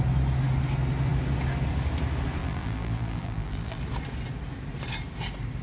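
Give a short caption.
A motor vehicle engine runs steadily as a low hum.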